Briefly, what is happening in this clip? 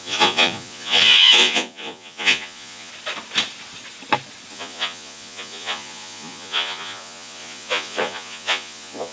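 Scattered knocks and clicks from a metal wall cabinet and a cordless drill being handled against the wall while the cabinet is fastened.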